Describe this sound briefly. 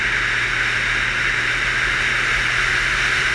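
A 600 cc motorcycle cruising at a steady speed, heard from a helmet camera: a steady engine hum under loud wind rush.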